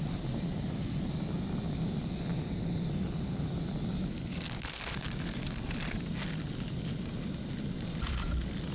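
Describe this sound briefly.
Sausages frying in a pan on a camp cookstove: a steady low burner rush with crackle, broken by scattered clinks and knocks of a utensil on the pan.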